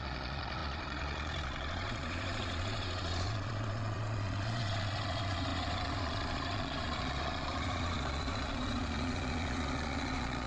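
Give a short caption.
Belarus 510 tractor's diesel engine running steadily while pulling a trolley heaped with soil.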